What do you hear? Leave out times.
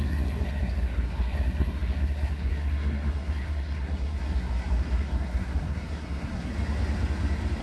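CSX GE ES40DC diesel-electric locomotives at close range, their engines giving a loud, steady low rumble.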